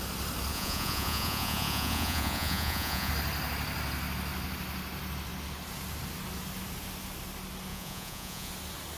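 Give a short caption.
Road noise of a moving car: a steady rumble of tyres and engine with passing traffic.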